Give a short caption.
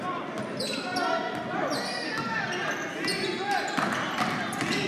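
Basketball being dribbled on a hardwood gym court, with players' and spectators' voices echoing through the large gym.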